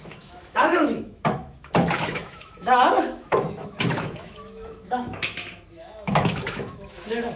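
Blocks of ice being broken up on a concrete floor and the chunks dropped into a plastic drum of water: a series of about five loud knocks and cracks, a second or so apart.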